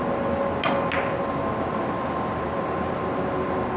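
A cue tip strikes an ivory-white carom cue ball with a sharp click about a second in, followed a quarter second later by a second, softer click of ball meeting ball. Steady hall hum underneath.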